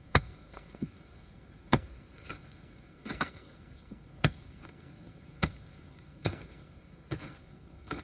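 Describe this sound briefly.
A hand tool chopping again and again.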